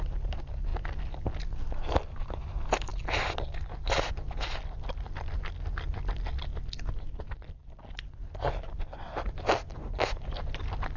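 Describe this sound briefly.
Close-miked eating: biting and chewing a fried spring roll with a shrimp filling, with crackly crunches, and chopsticks scraping on a plastic takeaway container. A steady low hum runs underneath.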